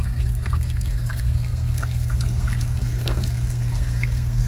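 Shallow water trickling and running over the ground, with many small splashy ticks over an even wash and a low steady hum underneath.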